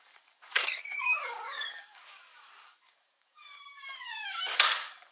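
A high squeal about half a second in, then a longer squeal falling in pitch about three and a half seconds in, cut off by a single sharp knock, all thin and with no bass, as picked up by a police body camera's microphone.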